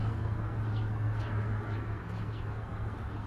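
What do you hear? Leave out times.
Birds chirping.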